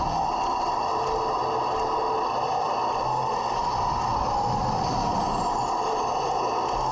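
Electric drive motors and gearboxes of a 1/16 Heng Long T-90 RC tank whining steadily as it drives and turns on gravel, with the rattle of its tracks, heard up close from the hull.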